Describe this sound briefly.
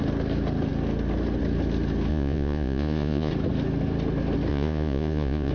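Argo amphibious ATV's engine running steadily at an even pace under way, heard from the driver's seat.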